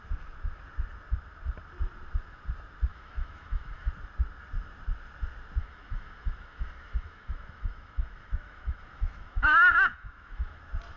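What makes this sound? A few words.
footsteps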